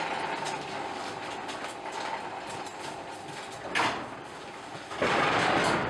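A shop door being pulled shut. There is low steady background noise at first, then a short clatter about three and a half seconds in, then a loud rolling, rattling slide near the end.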